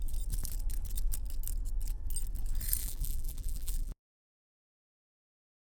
Soundscapes > Other
chain rustling in my hand to imitate keys
chain, jewlery, keyring, keys